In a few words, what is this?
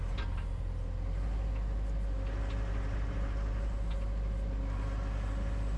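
engine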